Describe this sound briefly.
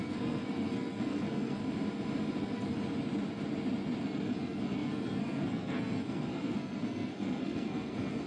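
Steady cabin noise of a Boeing 737-800 in flight, heard inside the cabin beside the wing: the CFM56-7B turbofan engines' constant hum over the rush of airflow.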